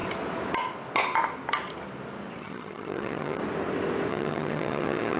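A quick clatter of a few sharp knocks about a second in, over steady outdoor background noise; a faint steady hum comes in about halfway through.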